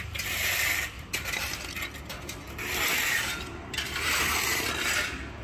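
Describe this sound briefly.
Steel shovels scraping and scooping gravel and soil off a paved surface.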